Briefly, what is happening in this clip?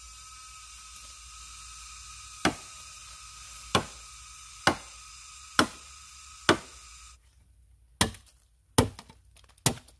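Machete chopping at the base of a standing bamboo culm.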